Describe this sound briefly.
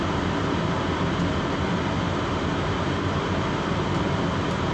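A ship's engine machinery running with a steady low drone, heard out on the open deck.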